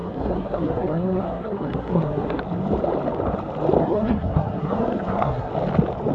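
Shallow lagoon water lapping and sloshing right at the microphone, which is held at the water surface, with a few small splashes.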